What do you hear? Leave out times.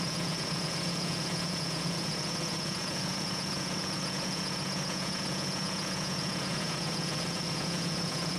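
Compressed air from an engine-driven onboard air compressor whistling steadily into a Jeep tyre through a clip-on inflator chuck, with the engine running steadily underneath.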